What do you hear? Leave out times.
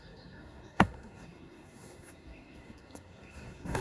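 Slabs of tree bark being laid and pressed onto a roof of logs: scattered knocks, scrapes and rustles of bark on bark and wood.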